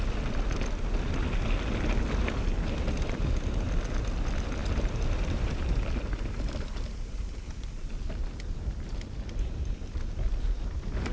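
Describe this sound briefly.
Wind buffeting the camera microphone, with mountain-bike tyres rolling over a dry dirt track.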